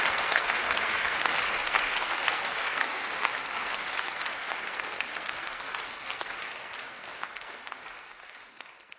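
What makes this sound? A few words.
audience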